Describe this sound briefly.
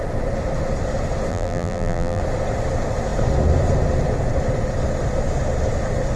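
Low, steady engine rumble with a constant hum from a Great Lakes freighter moving slowly through the ship canal.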